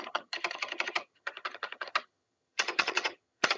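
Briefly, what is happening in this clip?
Typing on a Honeywell Micro Switch 86SD23 keyboard with Hall effect key switches.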